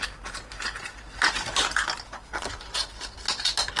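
Plastic lure packaging being handled, crinkling, with a few sharp clicks and a quick run of clicks near the end.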